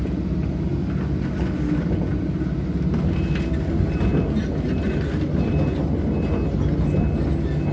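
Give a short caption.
Link-Belt 160 excavator's diesel engine running steadily under load, with scattered cracks and knocks of wooden debris breaking and falling as the bucket works the demolition pile.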